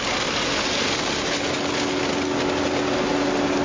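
Vehicle engine running steadily: a constant low hum under a loud, even hiss.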